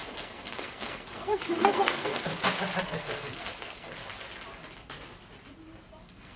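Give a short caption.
Gift-wrapping paper and tissue paper rustling and crinkling as gifts are wrapped by hand, with quick crackles throughout.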